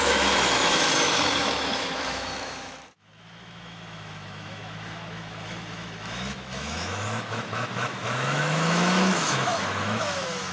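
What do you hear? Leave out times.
Engine of a MAN 6x6 trial truck revving hard and dropping back again and again under load.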